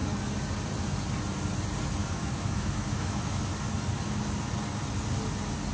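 Steady hum and hiss of factory machines running, with a low steady drone underneath.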